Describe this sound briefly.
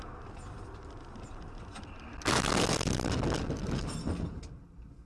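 Road and engine noise heard from inside a moving car.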